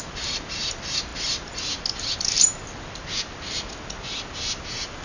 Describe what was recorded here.
Light winds and birds at Poerto Yartou shore, wind SW 4 km/h. The son of Swiss immigrants, Alberto Baeriswyl Pittet was founding in 1908 the first timber venture in this area: the Puerto Yartou factory.